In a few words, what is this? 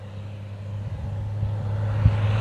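tractor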